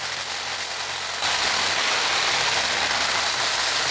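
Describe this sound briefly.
Table-mounted jigsaw running and ripping a thin strip off a wooden board.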